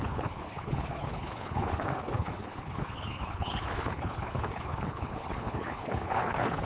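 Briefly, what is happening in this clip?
Wind buffeting the microphone over a low vehicle rumble.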